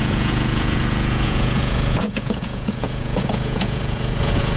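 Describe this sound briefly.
Steady drone of a small engine running on a fishing boat, an even hum.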